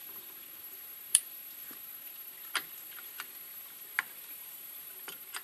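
Scattered sharp clicks, about eight, at irregular intervals over a faint steady hiss.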